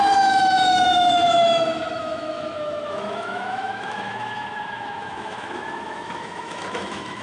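A siren wailing, its pitch sliding slowly down and then back up. It is loud for about two seconds, then fades.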